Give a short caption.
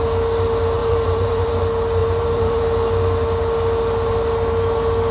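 Laser cutter running while it cuts a thin wooden sheet: a steady machine hum with one constant pitched tone, a low drone beneath and an airy hiss, never changing.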